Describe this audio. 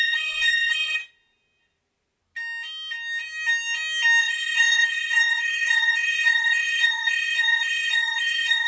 Soundscapes > Indoors
Fire alarm. Excerpts from a much longer recording. Recorded in a small room via Zoom H2n, mid/side mode. Sometimes the mic moves of axis, filtering the incessant noise. "Don't worry, there isn't actually a fire, you see, the alarm is broken."
alarm, alert, beep, beeping, emergency, fire, fire-alarm, siren, warning